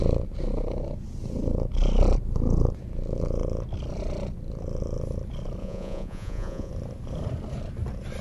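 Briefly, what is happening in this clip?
Ginger Cornish Rex cat purring loudly while having its head scratched.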